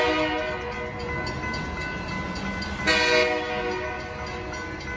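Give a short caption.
Train horn blowing about ten blasts in a row as a train approaches a grade crossing, each blast a chord of several notes. Before the first blast and underneath, the crossing's warning bell rings steadily over a low rumble.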